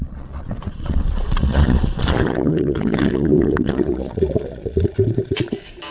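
A diver entering the sea: a splash, then bubbling, rushing water picked up by a camera underwater, fading near the end.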